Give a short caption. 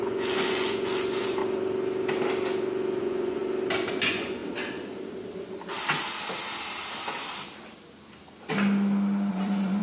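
Air-powered tyre changing machine at work: a steady machine hum.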